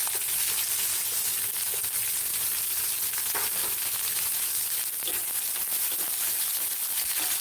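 Chopped onions and green chillies sizzling steadily in hot oil in a pan, with a few faint clicks.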